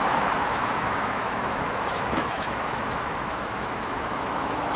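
Metal tire chain links clinking and jingling in short bursts as a snowblower tire chain is pulled tight and hooked, with a small cluster of clinks about two seconds in and another single clink near the end.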